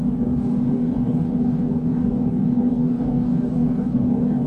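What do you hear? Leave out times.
Steady low mechanical hum, one unchanging tone with overtones, with a few faint clicks.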